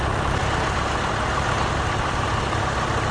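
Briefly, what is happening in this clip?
Vintage tractor engine running steadily under load as it pulls a two-furrow mounted plough through the soil.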